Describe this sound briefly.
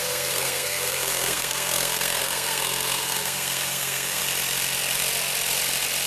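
Jigsaw fitted with a Lenox B318TC blade sawing through metal at full speed, a steady, unbroken cut with a constant motor hum. The blade goes through quickly without stalling.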